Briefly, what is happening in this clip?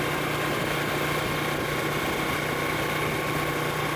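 Motorcycle engine running steadily at an even cruising speed, heard from on the bike as it rides along the beach.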